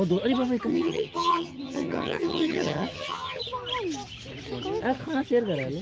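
Budgerigars chirping and chattering over a mix of indistinct human voices and lower, cluck-like calls.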